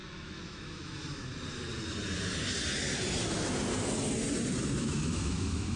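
Engine noise with a rushing hiss, swelling steadily louder to a peak about four seconds in, then easing slightly.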